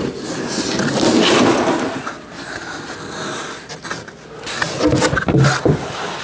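Cardboard shipping box being opened by hand: the lid and flaps rub and scrape as it is lifted about a second in, followed by a few light knocks of cardboard near the end.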